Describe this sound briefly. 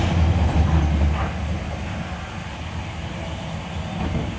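Enoshima Electric Railway train heard from behind the driver's cab: a steady low rumble of motors and wheels on the rails, broken by a few knocks.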